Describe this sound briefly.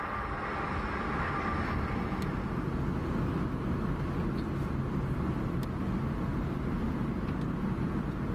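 Steady low rumble of a car driving, heard from inside the cabin.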